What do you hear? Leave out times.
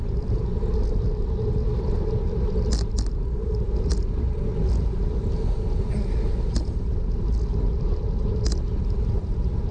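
Wind buffeting the microphone of a bike-mounted action camera at racing speed, about 25 mph, over the steady rolling noise of the bicycle on asphalt. Sharp clicks come now and then, about a dozen in all.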